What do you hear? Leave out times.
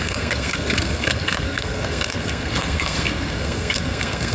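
Baby raccoon eating dry kibble from a metal tray: irregular crunching and small clicks of pellets against the tray, over a low steady hum.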